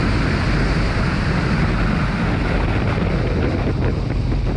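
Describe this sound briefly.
Car at speed on a race track: engine and road noise under heavy wind buffeting on the microphone.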